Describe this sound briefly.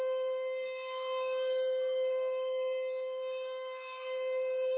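American Signal T-128 Tornado rotating electromechanical warning siren sounding its steady Alert signal on a scheduled test.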